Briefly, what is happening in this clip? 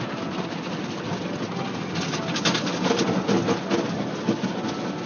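Automatic car wash's hanging cloth strips slapping and scrubbing over the windshield, heard from inside the car, over a steady wash of spray and machinery.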